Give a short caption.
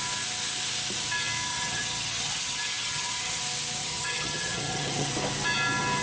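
CNJ 113, an 0-6-0 steam switcher locomotive, backing slowly under steam.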